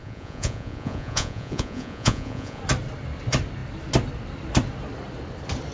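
A cleaver chopping through crispy-skinned roast pork onto a thick wooden chopping block: a steady run of about eight sharp chops, roughly one every 0.6 s, over a low steady background hum.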